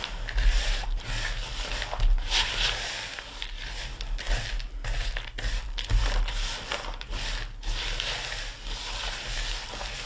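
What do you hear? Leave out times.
A spatula stirring a crumbly mixture of chopped pecans and brown sugar in a large bowl, making continuous crunching and scraping with many short crackles as the crumbs are turned over.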